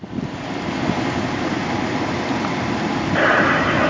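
Steady low rush of wind on the microphone, building slightly. Near the end a two-way radio's static hiss opens just before a transmission.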